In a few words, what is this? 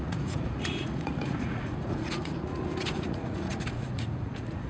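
mallet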